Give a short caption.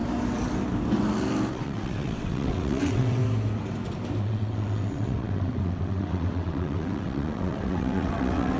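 Historic single-seater racing cars driving out of the pit lane one after another, their engines revving and passing close by, loud throughout. The engine pitch rises and falls repeatedly as each car accelerates away.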